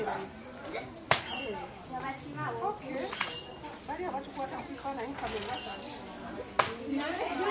village close activity voices steps with soft distant traffic Uganda, Africa
steps, Africa, activity, village, close, voices, Uganda